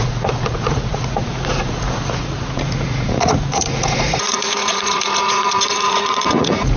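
Small ratchet and socket clicking as the positive terminal clamp is tightened onto a car battery post, in scattered bursts of ticks. A steady hum lasting about two seconds sits a little past the middle.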